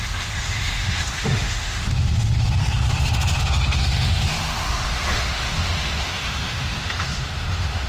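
Onion-tomato masala sizzling in a steel kadai as water is poured in. The sizzling swells from about one and a half to four seconds in. A few light clinks of the spoon against the pan, and wind rumbling on the microphone.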